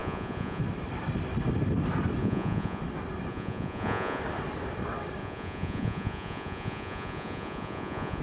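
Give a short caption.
Container freight train rolling past: the wagons' wheels rumble and clatter on the rails, the sound swelling and fading in waves as the wagons go by.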